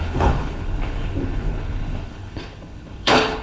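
Soft knocks and clunks of handling, then one sharp metallic clunk with a brief ring about three seconds in, as the engine's rotary electric control switch is turned.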